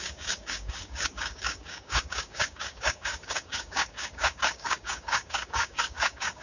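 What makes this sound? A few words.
hand saw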